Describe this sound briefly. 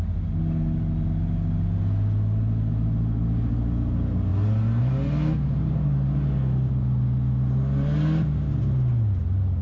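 Race car engine heard from inside the car while it laps a short oval, running hard at a mostly steady pitch.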